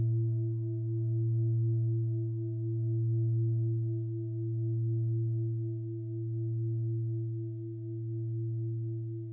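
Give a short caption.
A singing bowl ringing out after being struck.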